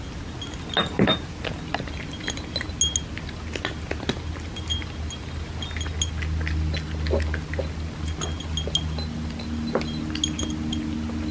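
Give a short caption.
Dry cat kibble clinking onto small ceramic saucers while cats crunch it and nose the dishes.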